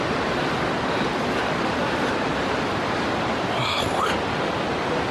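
Steady rushing of spring water flowing from the cave pool, with a brief sharper sound about three and a half seconds in.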